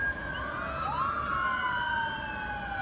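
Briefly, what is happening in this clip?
Emergency vehicle sirens wailing, more than one at once and out of step.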